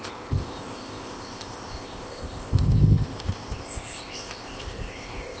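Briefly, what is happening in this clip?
Small birds chirping and twittering, one repeating a short high note, over a steady outdoor background noise with a couple of low rumbles.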